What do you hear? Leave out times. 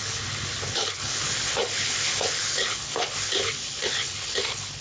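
Squid with satay paste sizzling in a hot steel wok as it is stir-fried.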